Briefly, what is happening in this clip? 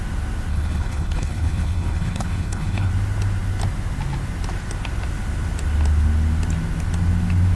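Scattered computer mouse clicks over a steady low room rumble.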